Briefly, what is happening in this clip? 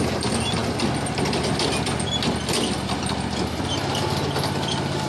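Kiddie trackless train's small engine running steadily as it tows its passenger cars, with many short rattles and knocks from the cars rolling over the ground.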